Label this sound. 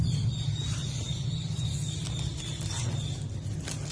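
aluminium foil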